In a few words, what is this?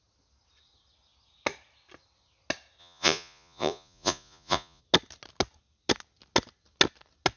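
hatchet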